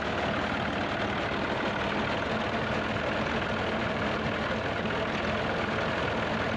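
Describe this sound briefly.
Old Al-Ghazi tractor's diesel engine running steadily under load while driving a front-mounted reaper cutting wheat.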